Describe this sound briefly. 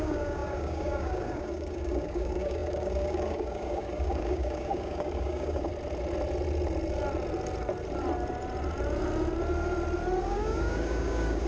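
Ural sidecar motorcycle's flat-twin boxer engine running under way, its pitch rising and falling several times as it speeds up and slows down.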